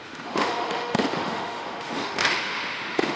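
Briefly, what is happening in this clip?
Tennis rally: a tennis ball struck by racket strings and bouncing on a hard indoor court, a series of sharp pops at an uneven pace, echoing in a large hall.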